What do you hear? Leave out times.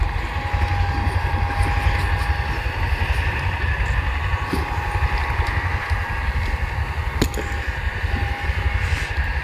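Wind rumbling on the microphone in the open, with a faint steady hum above it. Fishing gear is handled out of a bag.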